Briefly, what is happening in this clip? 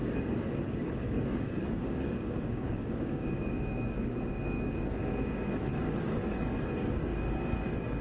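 Airbus A320 jet engines at takeoff thrust heard from inside the cabin beside the wing: a loud, steady roar with high whining fan tones over runway rumble during the takeoff roll.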